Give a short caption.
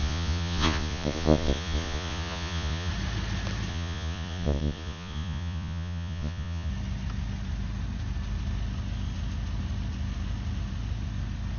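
1983 Chevrolet Caprice Classic's V8 idling steadily. A few sharp knocks come through.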